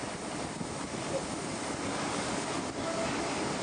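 Rush of wind and rail noise from a Class 90-hauled Mk3 train running at speed, heard through an open window with wind buffeting the microphone. A steady whine comes in near the end.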